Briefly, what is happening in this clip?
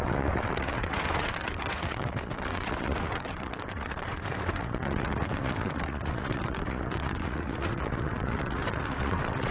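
A Mercedes-Benz car driving at speed, its wind and road noise steady, with wind buffeting the microphone at the side window.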